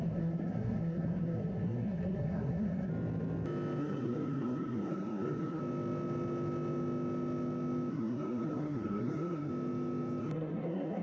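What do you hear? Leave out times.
Jet airliner engines heard inside the cabin at high power during the takeoff roll and climb-out.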